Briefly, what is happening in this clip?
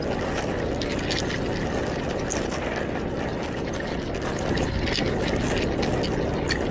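Steady rush of wind on the microphone with the low noise of a slowly moving vehicle on the road.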